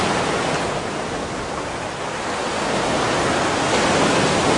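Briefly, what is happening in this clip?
Rushing water.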